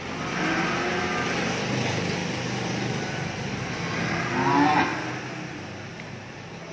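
Cattle mooing: a long moo about half a second in, then a louder moo about four and a half seconds in.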